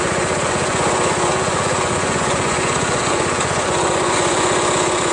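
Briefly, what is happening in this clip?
Brand-new Predator 212cc single-cylinder four-stroke engine running steadily during its break-in period.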